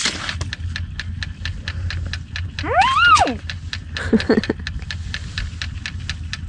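A dog whining: one rising-and-falling whine about three seconds in, followed by a couple of short, lower whimpers, over a steady run of light ticks.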